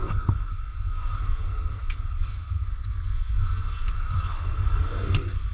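Steady low rumble aboard a wooden fishing boat, with a faint steady whine above it. A few light knocks and wet sounds come from fish being handled in the water of the hold.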